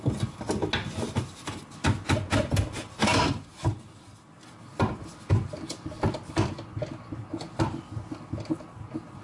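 Flat wooden boards knocking and sliding against each other and a wooden bench top as they are fitted into an opening over steel guide rods. There is an irregular string of knocks with some scraping, the loudest knock about three seconds in.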